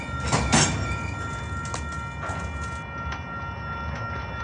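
Covered hopper cars of a grain train rolling slowly past, wheels clicking and cars clanking, with one loud clank under a second in. A steady high ringing tone sits under it throughout.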